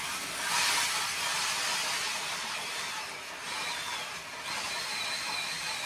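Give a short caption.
Power ice auger boring a hole through lake ice: a steady motor whine over a dense rush of noise.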